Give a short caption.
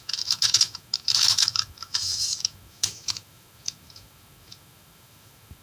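Plastic LEGO Technic gears and transmission parts clicking and rattling as they are turned and shifted by hand.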